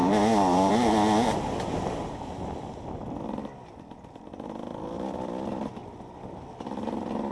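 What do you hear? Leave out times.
Enduro dirt bike engine revving up and falling back over and over as the throttle is opened and closed.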